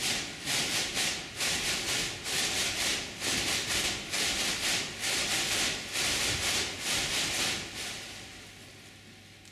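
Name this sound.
performers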